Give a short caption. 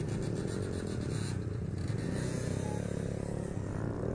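Kawasaki Z125's single-cylinder engine through an aftermarket full exhaust, ridden with the revs rising and falling as the throttle opens and closes.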